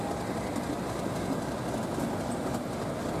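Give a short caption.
Class 50 diesel-electric locomotive 50 049 'Defiance' running as it moves slowly along the platform, its English Electric engine making a steady rumble.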